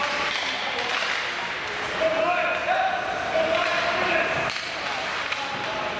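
Ice hockey play in an indoor rink: sharp clacks of sticks and puck on the ice and boards, with voices shouting for about two seconds in the middle.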